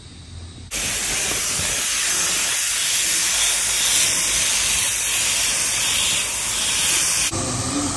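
Gravity-feed compressed-air paint spray gun hissing steadily as it sprays paint onto an axle housing. The hiss starts suddenly about half a second in and cuts off near the end.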